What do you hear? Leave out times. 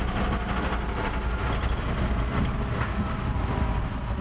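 Twin radial engines of a North American B-25 Mitchell bomber running with a steady, loud rumble, heard from inside the glazed nose as the aircraft rolls along the runway.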